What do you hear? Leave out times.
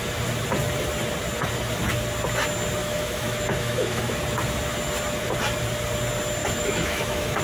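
Hands and feet slapping and landing on brick pavers during burpees.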